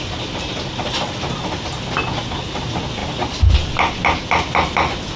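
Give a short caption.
A metal spoon stirring and scraping in a ceramic bowl, clinking against its sides as sugar is dissolved into a sweet-and-sour fish sauce dip.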